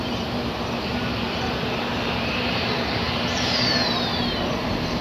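Airbus A330-300's GE CF6-80E1 turbofans on final approach at landing power, a steady jet noise with a faint low hum under it. A short falling whistle comes about three and a half seconds in.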